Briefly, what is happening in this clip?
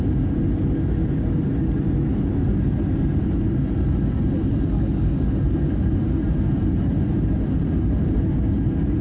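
Steady cabin noise inside a Boeing 737 airliner descending to land: a loud, unbroken low rumble of jet engines and airflow, with faint steady whining tones above it.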